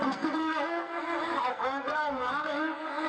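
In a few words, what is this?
male singing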